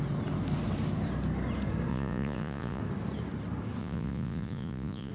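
Outdoor field ambience: a steady low rumble, with a few faint, short bird chirps scattered through it.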